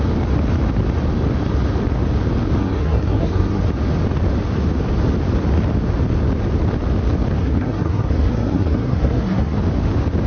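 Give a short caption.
Steady wind rush buffeting the microphone of a Honda X-Blade motorcycle held flat out at top speed. The bike's single-cylinder engine runs steadily underneath.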